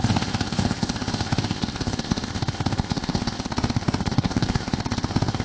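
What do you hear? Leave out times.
30cc two-stroke strimmer engine running steadily on compressed air. It makes a fast, even, jackhammer-like chatter as a cam-operated trigger air gun pulses air into the spark plug hole and the air puffs out of the exhaust port each revolution.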